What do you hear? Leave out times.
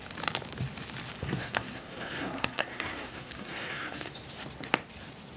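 Blocks of gym chalk being crushed and crumbled by hand: a constant irregular run of crunches and sharp snaps, with loose chalk crumbs falling back onto a pile of powder and broken pieces.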